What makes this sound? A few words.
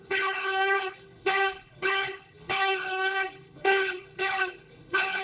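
toy horn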